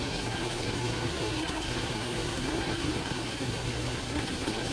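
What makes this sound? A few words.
oven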